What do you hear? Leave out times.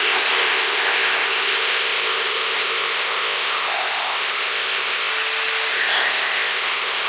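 Crawler crane's diesel engine running steadily during a lift.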